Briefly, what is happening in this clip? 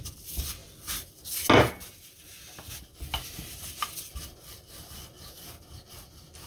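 Thin wooden rolling pin rolling out flatbread dough on a countertop: soft rubbing and light knocks.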